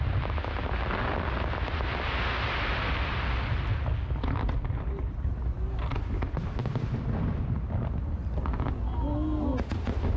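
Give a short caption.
Aerial fireworks display: shells bursting in a continuous low rumble.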